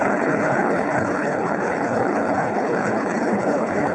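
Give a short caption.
Eurocopter EC 155 B helicopter flying past, its twin turbine engines and rotors making a steady, unchanging drone.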